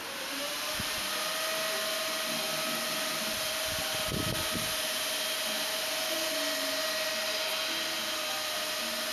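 Small electric fans on an inflatable robotic sculpture running, a steady whirring rush of air with a steady whine, as they blow up its plastic tubes. A few low thumps come about four and a half seconds in.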